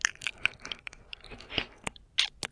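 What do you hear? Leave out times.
Close-up wet mouth sounds of licking.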